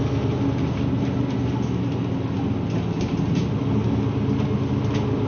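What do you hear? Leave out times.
Mercedes-Benz Citaro G C2 articulated bus heard from inside the cabin: a quiet steady hum while standing at a stop.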